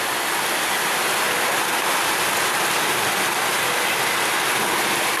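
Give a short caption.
Heavy thunderstorm downpour: a steady, dense hiss of rain.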